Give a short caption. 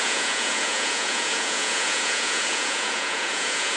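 Steam blowing off from the LNER V2 steam locomotive Green Arrow in a loud, steady hiss.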